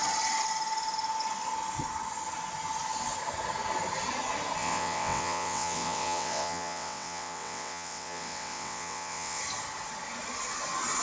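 Bore honing machine with a multi-station rotary table running: a steady mechanical noise with a high whine that fades about two-thirds of the way through, and a few short knocks.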